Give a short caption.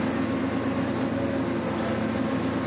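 Hitachi 470 excavator's diesel engine running steadily, an even hum with no knocks or changes.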